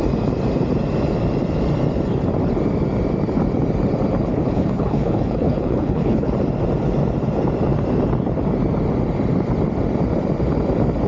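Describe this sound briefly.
Triumph Tiger motorcycle riding at road speed: the engine runs steadily under heavy wind rush on the microphone, its note drifting slowly up and down.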